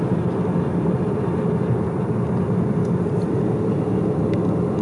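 Škoda Superb driving at steady speed: an even, low hum of engine and tyre noise.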